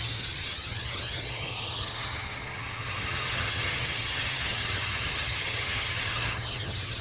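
Hot-water pressure washer with a green quarter-turn pressure nozzle, its 285°F jet hissing loudly as it blasts ice off asphalt shingles, with a steady low hum underneath. The hiss shifts up and down in tone as the wand moves and stops abruptly near the end.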